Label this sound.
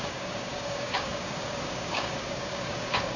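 clock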